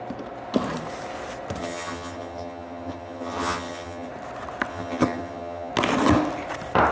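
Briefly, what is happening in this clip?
A small cardboard box being handled and opened: scattered light knocks and scrapes of cardboard against the table.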